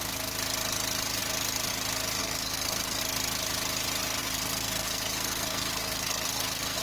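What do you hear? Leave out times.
Drain jetter's engine and high-pressure pump running steadily at constant speed while the hose jets water down a blocked drain.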